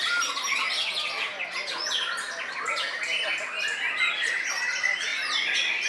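Several white-rumped shamas singing at once: a dense, continuous mix of overlapping whistles, trills and harsh chatter with no pauses.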